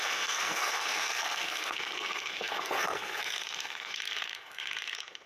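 Rustling of tall dry grass and brush as someone pushes through it. From about three seconds in, it changes to full-auto airsoft rifle fire: short bursts of rapid, evenly spaced shots.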